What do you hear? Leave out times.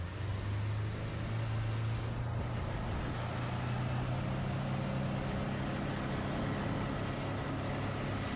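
A bass boat's outboard motor runs under way.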